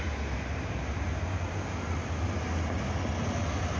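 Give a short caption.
City street traffic.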